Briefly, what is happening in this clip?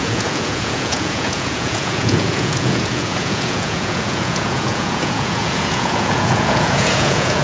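Thunderstorm: steady heavy rain falling.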